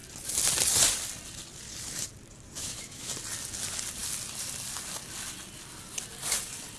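Clear plastic bubble wrap crinkling and rustling as it is unwrapped from a small fan, loudest in the first second or so, then softer crinkles, with another short rustle near the end.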